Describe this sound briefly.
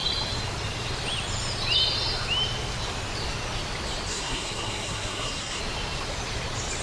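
Songbirds chirping and singing over a steady hiss of nature ambience.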